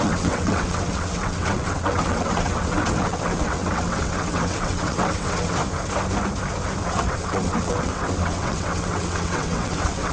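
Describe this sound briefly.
CRIFI wobbler screen feeder running under load: rock clattering and knocking as the rotating manganese-steel shafts tumble it forward, over a steady low hum of the machine's drive.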